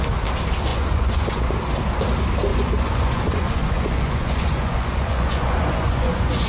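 Steady high-pitched insect chirring, with faint ticks and a low rumble underneath and a short rush of noise near the end.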